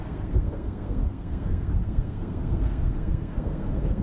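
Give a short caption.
Loud wind buffeting an action camera's microphone on a moving bicycle, a steady low rumble.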